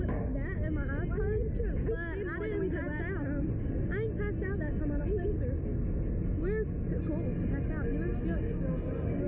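Girls' voices talking indistinctly and intermittently over a steady low rumble.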